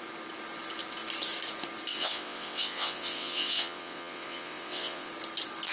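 Plastic baby link rings clicking and clattering together as a baby grabs and mouths them: scattered sharp clicks, the loudest about five and a half seconds in, over a steady faint hum.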